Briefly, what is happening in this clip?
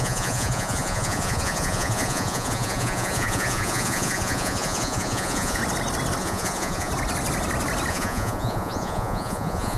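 Small battery-powered ornithopter in flight: a steady whir from its electric motor and gearbox along with its wingbeats.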